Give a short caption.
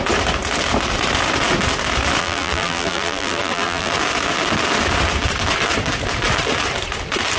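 Fireworks and firecrackers crackling and popping continuously and densely, with a ground firework in the street below throwing up sparks.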